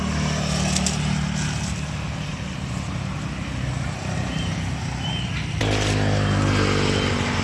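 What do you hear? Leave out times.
Road traffic passing.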